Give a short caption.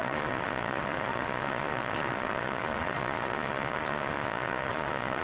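A steady, loud engine-like rumble and hiss, as from a vehicle running nearby.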